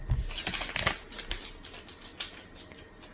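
Stack of cardboard baseball cards handled in the hands, the cards rustling and clicking as they slide against each other and are set down, with a soft bump just before the busiest rustling about half a second in.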